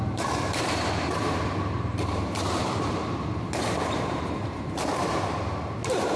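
Badminton rackets striking the shuttlecock in a doubles rally: a series of sharp smacks at uneven intervals, about one or two a second, each echoing in a large hall. A steady low hum runs underneath.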